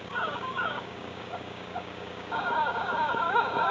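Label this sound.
fox cub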